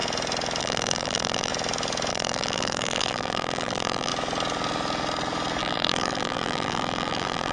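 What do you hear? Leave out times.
Kubota single-cylinder diesel walking-tractor engine running at a steady speed, belt-driving a circular sawmill blade that spins free without cutting.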